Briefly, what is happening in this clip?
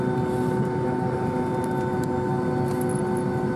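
Boeing 757-200's jet engines heard from inside the cabin while taxiing at low power: a steady whine of several held tones over a low rumble.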